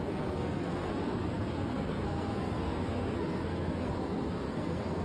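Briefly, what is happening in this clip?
Steady rushing of flowing creek water, an even wash of noise with no distinct splashes.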